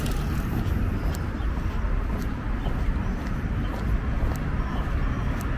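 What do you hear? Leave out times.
Street ambience: a steady low rumble of traffic from the road alongside, with faint light clicks now and then.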